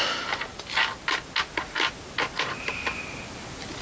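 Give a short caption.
Blue plastic toy bag being handled and unrolled.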